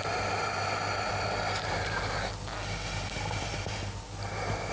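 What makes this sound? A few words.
breathing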